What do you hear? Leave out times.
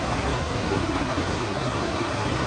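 Steady rushing of a fast mountain stream: a loud, even hiss of water with no let-up.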